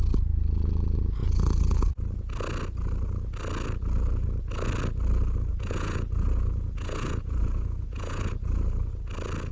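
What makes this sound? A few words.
cat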